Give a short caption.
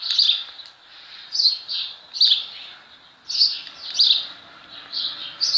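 A metal lathe runs loudly and steadily while a tool cuts a small spinning part.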